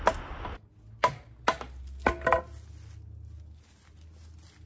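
Sharp wooden knocks and clacks from a wooden lattice trellis frame being worked with a hand tool: about five separate hits in the first three seconds. Two of them, just past two seconds, ring briefly.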